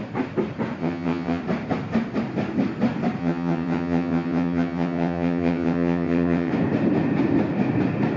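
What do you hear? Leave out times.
Steam locomotive 46233 Duchess of Sutherland, a four-cylinder LMS Princess Coronation pacific, passes close by with rapid, even exhaust beats as it works hard to get up to speed on a climb.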